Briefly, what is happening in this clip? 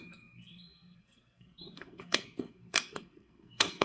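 Front-panel membrane buttons of a 1987 Yamaha DX7 being pressed.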